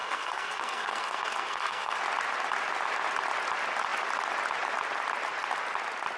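Large audience applauding, a dense, steady clapping that fades out near the end.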